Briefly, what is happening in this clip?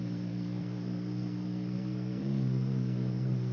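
Hummingbird's wings humming as it hovers at the feeder.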